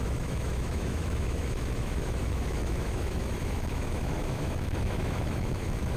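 Loud, steady rush of wind and propeller-aircraft engine noise through the open jump door of an aircraft in flight.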